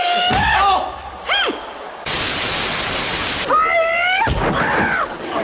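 A drawn-out yell and a short cry, then about a second and a half of loud, even static hiss that stops abruptly, followed by more voices.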